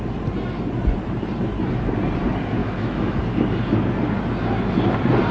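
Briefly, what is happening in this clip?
Stadium crowd noise from a cricket television broadcast.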